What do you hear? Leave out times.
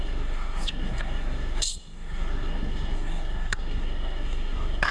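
Long-tailed macaques squealing.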